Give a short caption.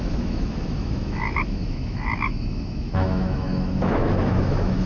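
Frogs croaking.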